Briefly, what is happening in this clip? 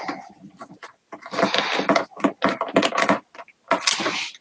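Small screwdriver working the captive screws out of a Framework laptop's aluminium bottom cover: irregular small clicks and short scrapes of the bit on the screw heads and case.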